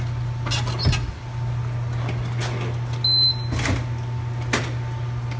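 A school door being unlocked and opened: a series of sharp metallic clicks and clacks from the door hardware, with a short high beep a little past the middle. A steady low hum runs underneath.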